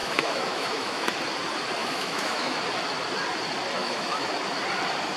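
Steady outdoor background hiss with a thin, steady high whine running through it, and a couple of faint small clicks about half a second in.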